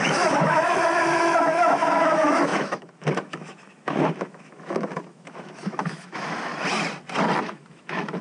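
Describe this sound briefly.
A Traxxas TRX-4 crawler's Hobbywing AXE brushless motor and drivetrain whining on a 3S battery in stop-start throttle bursts as it crawls.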